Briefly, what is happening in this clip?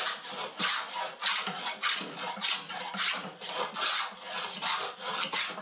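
Wooden-bodied rebate plane cutting a rebate along the edge of a board.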